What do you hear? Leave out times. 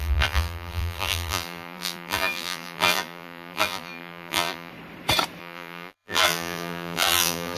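A hoe chopping into grassy soil.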